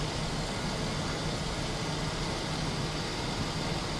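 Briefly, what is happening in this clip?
Daimler Double Six V12 engine running steadily, picked up close-in by a small hand-held microphone down by the oil filter, with the faint gushing of oil through the filter. The mechanic puts this gushing down to a non-original oil filter and the wrong oil, not to an engine fault.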